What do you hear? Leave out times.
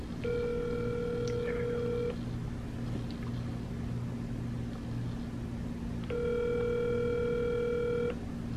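Telephone ringback tone heard through a phone's speaker.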